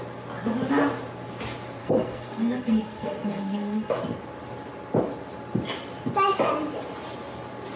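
Metal measuring cup scooping flour from a plastic flour container, giving a few light knocks against it, the sharpest about one and a half seconds in. Quiet voices murmur in between.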